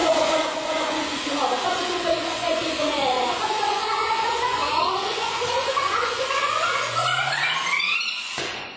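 Long inflated collagen-casing tube squealing as it is stretched and handled, its pitch wavering and then climbing steeply into a high squeal before cutting off suddenly near the end.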